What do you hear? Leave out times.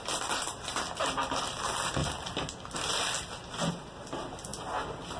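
Clear plastic packaging and a rolled canvas crinkling and rustling as they are handled, with scattered light taps and clicks.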